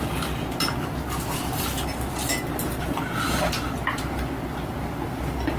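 Chopsticks and spoons clinking against pots and bowls during a meal: a few scattered light clicks, the loudest about five and a half seconds in.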